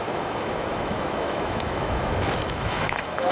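An insect trilling steadily over open-field ambience. Near the end come light rustling and a sharp click from the insect netting being handled.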